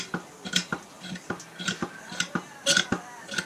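Large steel C-clamp being cranked down: a quick, irregular run of sharp metallic clicks and clinks, about three or four a second, with faint metal ringing in the middle.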